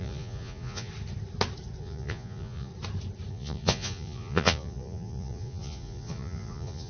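Bread buns handled on a wooden cutting board: a few short, sharp clicks and taps, the loudest two about four and almost five seconds in, over a low steady rumble.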